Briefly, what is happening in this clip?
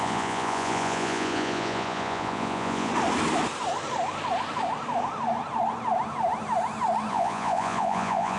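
Fire engine sirens on an emergency run.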